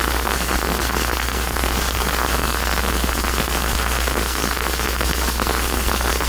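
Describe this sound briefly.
A steady hiss like rain falling on a surface, running evenly over a low hum.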